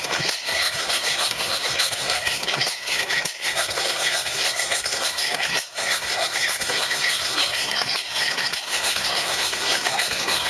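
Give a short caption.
Circa 1903 tank-cooled Challenge hit-and-miss engine running, with a steady, busy mechanical clatter.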